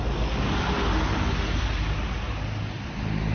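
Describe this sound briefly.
Cars passing one after another on a wet cobbled street, their tyres hissing on the wet stones; the loudest pass.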